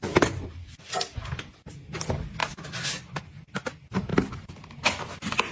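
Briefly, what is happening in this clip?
Hands handling skincare packaging close to the microphone: a cream jar's lid being twisted, and sachets, a plastic tray and a paper carton being picked up and opened. These make many small clicks, taps and rustles in quick succession.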